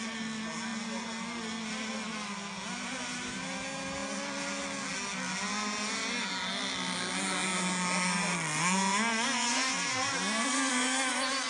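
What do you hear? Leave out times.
Small two-stroke gas engines of several RC catamaran racing boats running at high revs.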